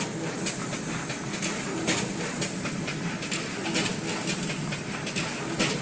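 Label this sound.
pick-and-place machine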